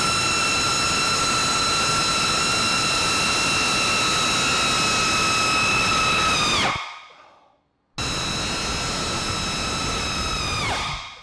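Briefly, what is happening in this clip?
Four counter-rotating propellers of an RC car held against a ceiling by their thrust, running at high speed as a loud, steady high-pitched whine with many overtones.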